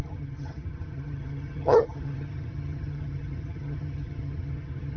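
One short, sharp bark from an American bully dog about two seconds in, over a steady low rumble.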